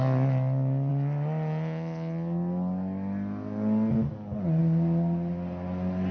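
Engine of a 150 kW Škoda Octavia race car revving hard as it accelerates away from a corner. The pitch climbs steadily, drops at an upshift about four seconds in, then climbs again.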